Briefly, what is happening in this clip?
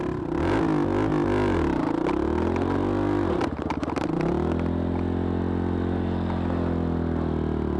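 Trail dirt bike's engine revving up and down as it is ridden.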